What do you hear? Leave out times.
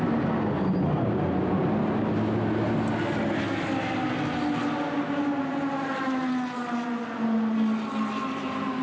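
Race car engines running past on the track, their note falling slowly as cars go by.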